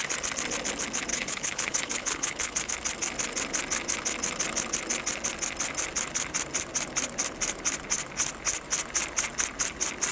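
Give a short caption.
Mamod kit model steam engine running, puffing and clattering in a rapid, even rhythm after a short hiss of steam.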